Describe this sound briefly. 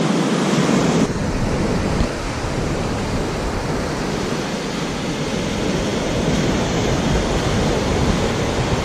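Ocean surf breaking and washing up the beach, a steady rushing noise, with wind rumbling on the microphone.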